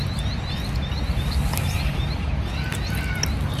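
A bird chirping in short repeated notes over a steady low rumble of wind or distant traffic, with faint crunching as a crumbed chicken fry is bitten and chewed.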